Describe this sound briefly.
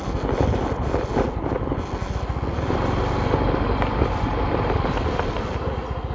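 A vehicle driving along a concrete road: the engine runs steadily under tyre and road noise, with a few short knocks from bumps.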